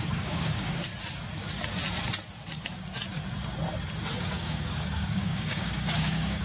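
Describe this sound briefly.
Steady high-pitched insect drone, cricket- or cicada-like, over a low background hum, with scattered faint ticks.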